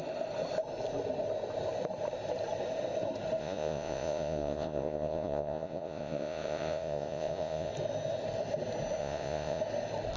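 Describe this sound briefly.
Underwater sound picked up through a dive camera's waterproof housing: a steady muffled wash with a constant hum.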